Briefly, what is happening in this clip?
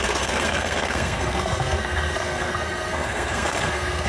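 Electric hand mixer running steadily, its beaters working pumpkin cookie dough in a bowl.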